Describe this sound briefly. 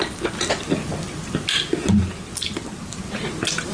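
Close-miked eating: wet chewing and lip smacking on tomahawk steak and asparagus, a steady run of small sticky mouth clicks with a few soft low thuds.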